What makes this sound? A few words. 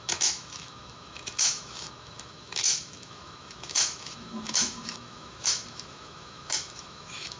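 scissors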